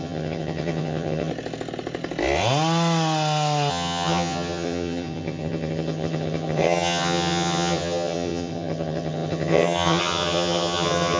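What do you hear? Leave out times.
Chainsaw revving again and again.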